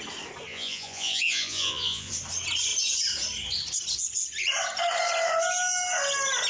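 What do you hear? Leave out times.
A flock of budgerigars chirping and chattering without a break.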